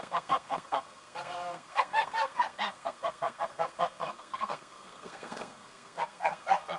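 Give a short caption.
A flock of white domestic geese honking in repeated bouts of rapid, pulsing calls, with short pauses between the bouts.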